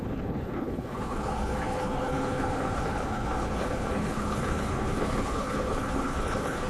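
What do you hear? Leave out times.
Car ferry's machinery running with a steady hum of several held tones, mixed with wind noise on the microphone.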